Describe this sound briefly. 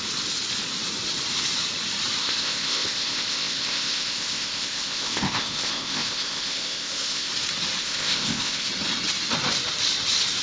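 Firefighting hose nozzle spraying water onto burning vegetation with a loud, steady hiss.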